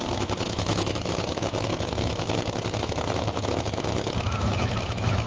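Nitro-burning supercharged V8 engines of two Funny Car drag racers at full power, a loud, unbroken, crackling noise.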